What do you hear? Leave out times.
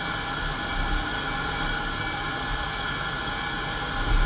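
Santoker Q5 coffee roaster running mid-roast: a steady mechanical whir with faint high whining tones from its fan and drum.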